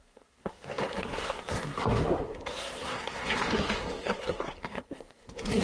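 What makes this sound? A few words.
footsteps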